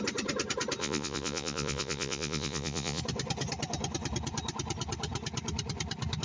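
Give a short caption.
Landini testacalda tractors' single-cylinder two-stroke hot-bulb engines chugging with a fast, even beat while pulling ploughs under load.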